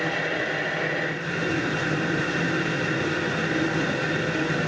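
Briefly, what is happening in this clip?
Steam-hauled heritage train running, a steady continuous rumble and hiss.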